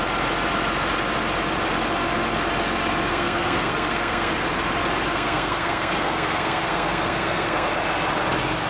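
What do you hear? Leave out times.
John Deere 8430 tractor's six-cylinder diesel engine running steadily.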